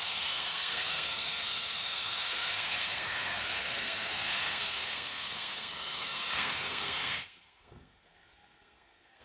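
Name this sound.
steam locomotive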